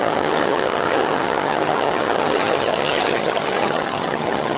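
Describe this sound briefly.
River current rushing steadily over a rocky bed, the river running high after a typhoon.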